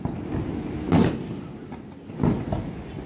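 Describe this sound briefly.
Fireworks display.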